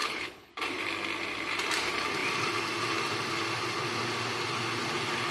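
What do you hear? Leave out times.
Countertop electric blender running, blending a mango milkshake.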